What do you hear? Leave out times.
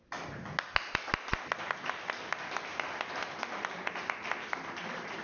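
Audience applauding.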